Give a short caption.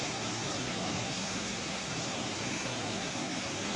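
Muddy floodwater of a swollen river rushing and churning over rocks: a loud, steady roar of white water.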